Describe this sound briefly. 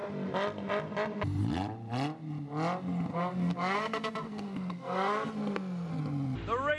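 Dune buggy engine revving under acceleration.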